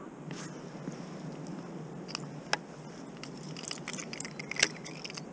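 Handling noise: irregular sharp clicks and a light metallic jangle, thickest and loudest around three and a half to four and a half seconds in, over a steady low background noise.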